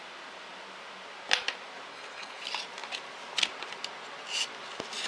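Cardboard phone box and its insert being handled by hand: a string of sharp clicks, taps and short scrapes starting about one and a half seconds in, over a steady hiss.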